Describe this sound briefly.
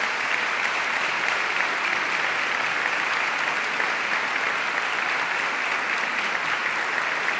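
Audience applauding.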